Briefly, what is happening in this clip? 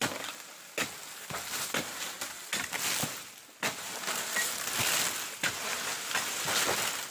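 Long-handled palm chisel (dodos) chopping into oil palm frond bases: a run of sharp strikes.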